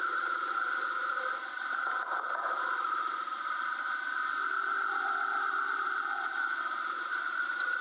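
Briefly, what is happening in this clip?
Peugeot car engine idling steadily, with a constant high-pitched tone over the running.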